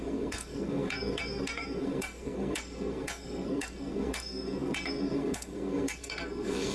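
Hand hammer striking a 3/8-inch square steel bar on an anvil, about two blows a second at an even pace. Each blow gives a sharp clang with a short metallic ring, over a steady low hum.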